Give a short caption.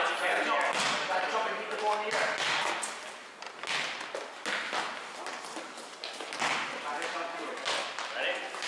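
Volleyballs being hit and bouncing on a gym floor.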